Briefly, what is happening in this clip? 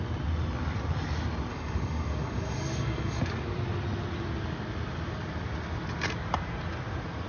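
Land Rover Defender 110's engine idling, heard at the exhaust tailpipe as a steady low rumble.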